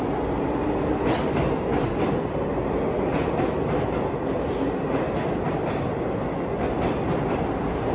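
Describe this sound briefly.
A vintage New York City subway train pulling out of the station, its cars rolling past the platform with a loud, steady running noise and wheels clicking over rail joints.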